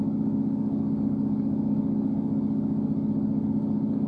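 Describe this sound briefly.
Inside the passenger saloon of a Class 158 diesel multiple unit at speed: a steady, loud drone from the underfloor diesel engine and the wheels running on the track, with a constant low hum throughout.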